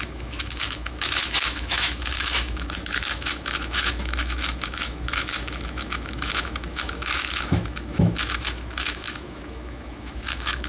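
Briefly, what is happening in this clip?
A 5x5 puzzle cube being turned fast in the hands: quick, irregular runs of plastic clicks and clacks as its layers are turned.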